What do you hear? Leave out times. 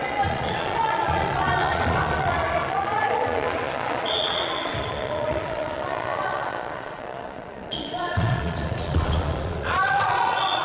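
Volleyball rally in a large, echoing gym.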